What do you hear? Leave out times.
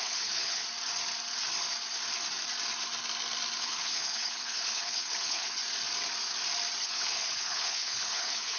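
Electric hand mixer running steadily at one speed, its beaters whisking a creamed mixture of ghee, oil and sugar in a glass bowl: a constant motor whirr with a steady hum.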